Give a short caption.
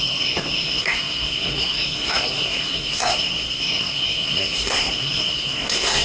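Paper handled as an envelope is opened and its contents pulled out: faint, scattered crinkles and taps, over a steady high-pitched tone.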